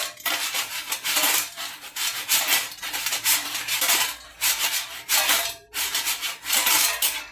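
Half-cooked fries tossed in an air fryer basket held by a clip-on handle: a series of rattling, scraping strokes, roughly one a second.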